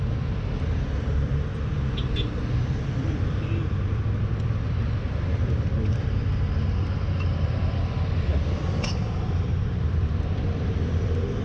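Road traffic: cars driving past on a multi-lane road over a steady low rumble. A single sharp click about nine seconds in.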